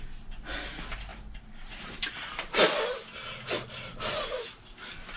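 A man's breathing and short exhaled sighs, with a light click about two seconds in.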